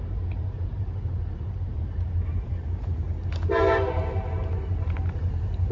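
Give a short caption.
CSX freight locomotive's air horn sounding a chord of several notes.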